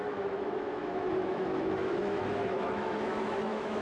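Several dirt-track race trucks' engines running at racing speed, loud and steady, their overlapping engine notes shifting slightly in pitch as they go through the turn.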